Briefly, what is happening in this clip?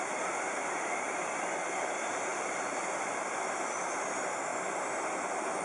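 Rolls-Royce Trent 900 turbofan of an Airbus A380 running on the ground: a steady, loud rushing jet noise.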